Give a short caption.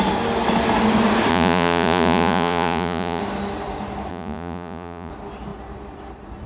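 JR 185 series electric multiple unit passing at speed: loud wheel-on-rail running noise with a steady hum.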